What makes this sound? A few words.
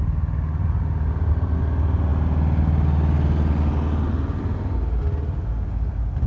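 tractor engine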